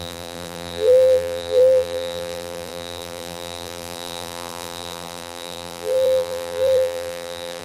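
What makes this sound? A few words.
hooting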